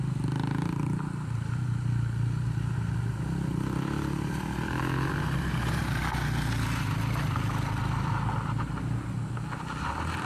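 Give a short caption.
Motorcycle and car engines running as traffic crosses a rough, loose-gravel road.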